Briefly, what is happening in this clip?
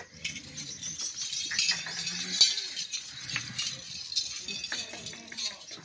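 Small birds chirping busily.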